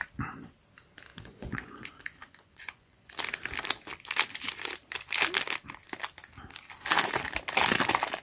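Foil booster pack wrapper being torn open and crinkled. A few light rustles and clicks come first, then dense crackling crinkles from about three seconds in, loudest near the end.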